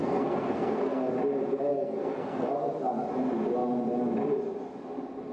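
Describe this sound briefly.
Soundtrack of a camcorder home video of Hurricane Katrina's storm wind, played through a hall's loudspeakers: a steady, train-like rush of wind, with people in the house talking over it.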